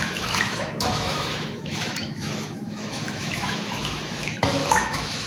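Water sloshing and splashing as a hand stirs and rubs rice grains in a metal basin, washing the rice, with a sharp tap about three-quarters of the way through.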